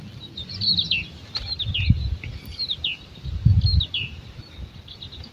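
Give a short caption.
Small birds chirping and twittering.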